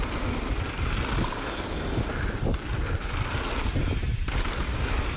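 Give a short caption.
Mountain bike rolling fast down a packed-dirt trail: steady wind rush on the microphone over the rumble of the tyres on the dirt, with a few knocks from the bike over bumps.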